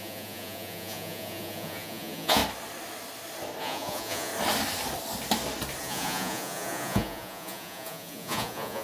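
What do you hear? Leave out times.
Repeated knocks and clatter of a canister vacuum cleaner's wand and hose and of household things being bumped and moved, over a steady background hum.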